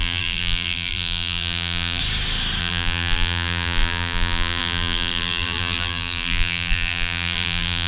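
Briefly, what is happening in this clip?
A racing kart's engine running hard as it laps, heard onboard.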